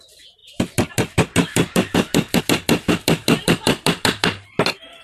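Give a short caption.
A small hammer nailing a corner joint of a softwood frame: a few light taps.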